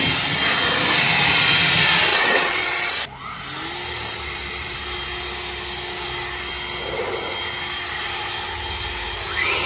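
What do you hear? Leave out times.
EGO cordless battery leaf blowers blowing water off a car's body: a steady rushing whine.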